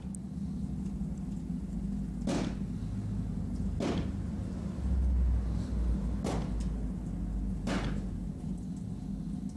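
Five sharp knocks at uneven gaps of one and a half to two and a half seconds, over a steady low hum and rumble that swells briefly about halfway through.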